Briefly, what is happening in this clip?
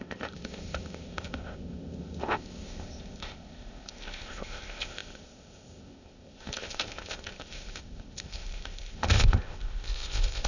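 Handling sounds of a baitcasting rod and reel in a small plastic boat: a sharp click as the cast is released, scattered reel and hull clicks and knocks while the jig is worked.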